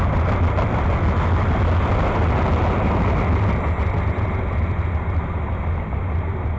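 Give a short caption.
Freight train of covered hopper cars rolling past close by: a steady, loud rumble of steel wheels on the rails.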